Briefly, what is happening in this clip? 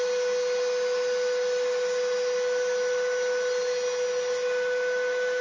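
Router-table router spinning at high speed, a steady high whine over a hiss, while a groove for the drawer bottom is cut in a maple drawer side.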